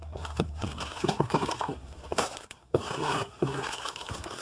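Clear plastic product bags crinkling and rustling as they are handled, in irregular crackly bursts.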